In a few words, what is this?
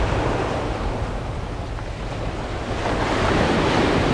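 ocean surf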